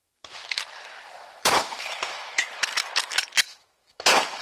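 Two pistol shots about two and a half seconds apart, each with a long echo. Between them come quick metallic clicks and clatter from a fast magazine reload.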